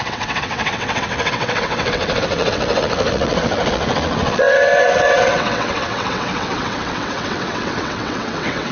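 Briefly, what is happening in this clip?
Krauss-built 381 mm gauge miniature steam locomotive and its passenger cars running past.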